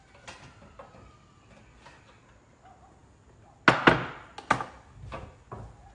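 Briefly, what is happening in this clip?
Kitchen clatter of cut zucchini slices and utensils being handled on a wooden board and laid on a tray: a few light clicks.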